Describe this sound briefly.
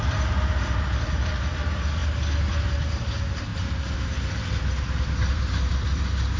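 KiwiRail DL-class diesel-electric locomotive hauling a freight train past.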